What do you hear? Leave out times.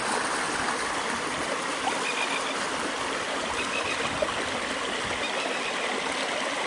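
Floodwater running over the ground in a shallow stream: a steady rush and trickle of water.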